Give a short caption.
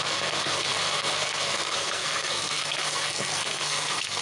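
Skin-on pork belly slices frying in shallow oil in a nonstick pan over high heat, sizzling steadily with scattered small pops and crackles from the skin.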